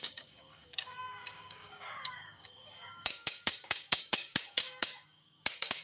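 A rapid run of sharp metallic clicks, about seven a second for nearly two seconds, then a few more after a short pause. This is hand-tool work on metal parts of a Honda Supra Fit motorcycle engine being taken apart.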